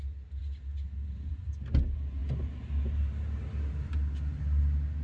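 A sharp knock about one and a half seconds in and a few fainter clicks as someone handles things in a small car's interior while searching it, over a steady low hum.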